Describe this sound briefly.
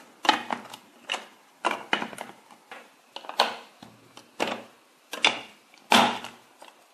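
Large plastic building bricks clicking and clacking as they are pressed together and handled on a table.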